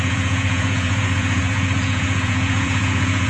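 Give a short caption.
Crane truck's engine running steadily at idle, a continuous low drone.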